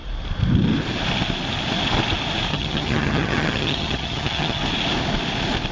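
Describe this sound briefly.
Wind rush and road noise in an open-top Jeep Wrangler at highway speed, with the wind buffeting the microphone.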